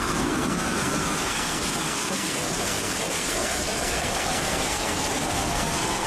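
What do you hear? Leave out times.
Howling wind.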